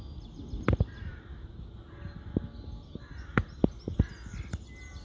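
A crow cawing repeatedly in the background over a low rumble, with several sharp clicks, the loudest about a second in and again around three and a half to five seconds in.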